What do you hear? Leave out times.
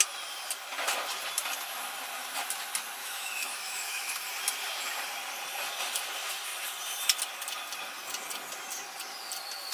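Metro train running through a tunnel, heard from the cab in time-lapse: a quick string of sharp rail clicks and knocks over steady running noise. A high whine rises and falls several times.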